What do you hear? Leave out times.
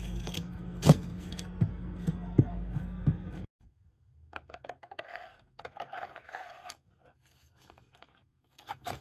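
Hand-played slime: a sheet of slime peeled up over a steady low hum.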